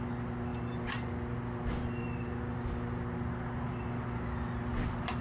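A few sharp clicks as the selection buttons of a Dixie Narco soda vending machine are pressed, over a steady low electrical hum.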